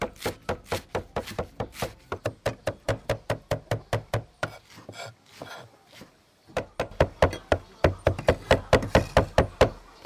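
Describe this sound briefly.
Cleaver chopping vegetables on a thick round wooden chopping block.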